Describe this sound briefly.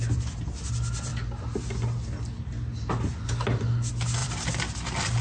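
Hands rubbing salt and pepper into raw lamb shanks and turning them on a ceramic plate, with a few short knocks of meat against the plate, over a steady low hum.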